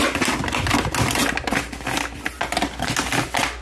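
Plastic microwave rice pouches being handled and pushed into a wire basket: a quick, irregular run of crinkles, taps and clicks that stops shortly before the end.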